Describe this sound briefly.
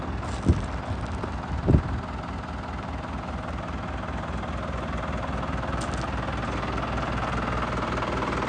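Mitsubishi Rosa minibus's 4M51 four-cylinder diesel idling steadily, slowly growing louder.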